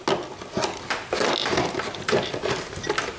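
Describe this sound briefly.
Hand tools clicking, scraping and knocking against a CPAP machine's plastic housing and the wooden workbench as the case is taken apart with pliers and a screwdriver.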